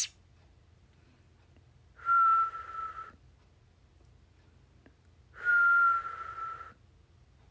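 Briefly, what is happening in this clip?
A person whistling to a pet cockatiel, trying to get it to answer.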